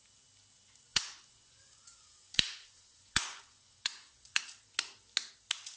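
Raw minced meat slapped between the palms to flatten it into a patty: a series of sharp pats, a few spaced out at first, then coming faster, about three a second, in the second half.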